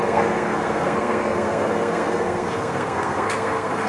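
Steady background hum and hiss with a faint even drone and no distinct events.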